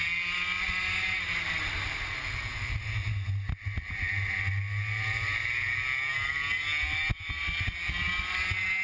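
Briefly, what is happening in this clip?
Racing kart engine heard from on board at speed, its pitch climbing in long rising sweeps as it accelerates and dropping back as it slows for corners, several times over.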